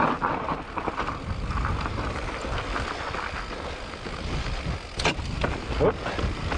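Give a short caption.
E-mountain bike riding down a rough trail: tyres rumbling over dirt and rock, with the frame and chain rattling in frequent quick knocks and wind on the microphone.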